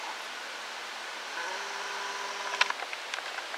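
Mostly hiss. From a little under one and a half seconds in, a camcorder's zoom motor gives a faint, thin, steady whine. It stops with a click about two and a half seconds in, and a few light handling ticks follow.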